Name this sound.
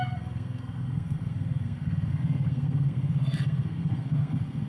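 engine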